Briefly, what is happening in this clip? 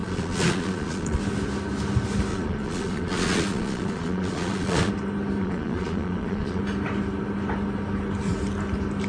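Cat fur rubbing against the phone's microphone.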